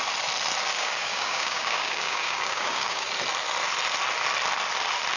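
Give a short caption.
Dakgalbi (chicken, cabbage and sweet potato in red pepper sauce) sizzling steadily in a hot frying pan as it is stir-fried with a wooden spatula.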